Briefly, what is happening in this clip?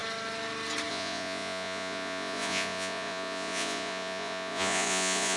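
Fully automatic horizontal hydraulic baler running: a steady hum from its hydraulic pump and motor, whose tones step in pitch as the load changes, with scattered cracks from the waste paper and cardboard being pressed.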